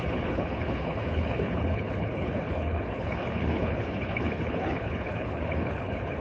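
Freight train wagons rolling slowly along the track: a steady low rumble with a faint high steady tone above it.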